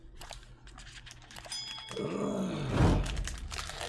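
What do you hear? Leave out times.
Trading cards and foil booster-pack wrappers being handled.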